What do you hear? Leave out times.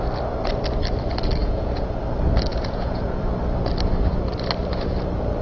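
Bald eagle working sticks in its nest: quick runs of twig crackles and snaps come in several bunches, over a steady low electrical hum.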